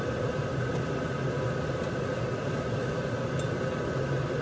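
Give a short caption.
Steady kitchen hum: a low rumble with a few steady tones over it, unchanging throughout.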